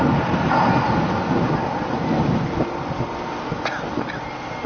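City street traffic, cars running past, dying down over the few seconds. The last of a sustained tone from a handheld megaphone fades out about half a second in.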